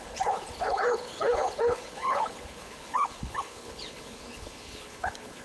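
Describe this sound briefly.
A pack of hounds baying as they run a hare's trail.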